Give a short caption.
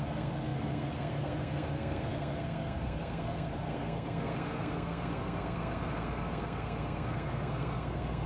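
Interior of a MAZ-203 city bus under way: a steady engine drone with road noise.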